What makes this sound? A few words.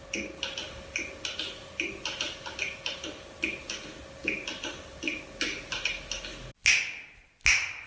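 finger snapping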